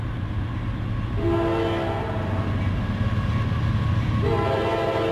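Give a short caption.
Freight train led by a GE CM44AC diesel-electric locomotive sounding its air horn for a road crossing: a series of blasts.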